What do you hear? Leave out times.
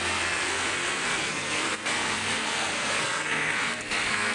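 Heavy hailstorm with rain: a dense, steady hiss of falling rain dotted with many sharp clicks of hailstones striking.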